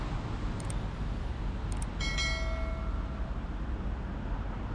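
Steady outdoor rumble of traffic, with a short bell-like metallic ring about two seconds in that fades out over about a second.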